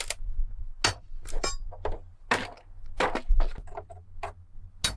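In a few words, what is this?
saw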